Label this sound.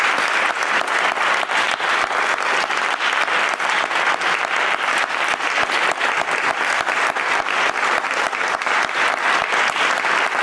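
applause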